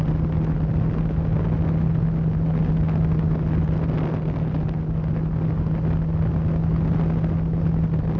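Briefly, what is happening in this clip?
Sport motorcycle engine running at a steady cruising speed, one constant drone, with wind rushing over the microphone.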